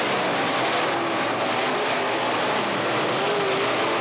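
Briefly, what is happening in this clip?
A field of dirt late model race cars running laps on a dirt oval: many V8 engines at once, their pitch rising and falling in waves as cars come by and go away, with no pause in the noise.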